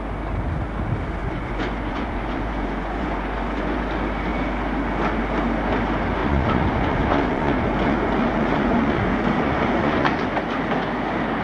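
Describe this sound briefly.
Diesel-hauled freight train of tank wagons passing, engines running under the steady rumble of the train, with wheels ticking over rail joints.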